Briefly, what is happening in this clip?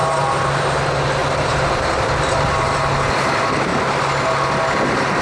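A line of fire trucks driving past: a steady engine drone and road noise.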